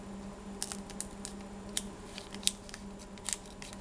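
Irregular sharp snips and crinkles of a trading-card pack's wrapper being cut and opened, a dozen or so crisp clicks spread unevenly over a steady low hum.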